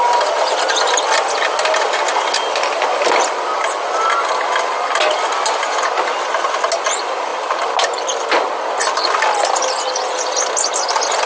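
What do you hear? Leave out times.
Socket wrench on a long extension working bolts loose under a car body: irregular metallic clicks and clinks of the tools on steel, with a few sharper knocks.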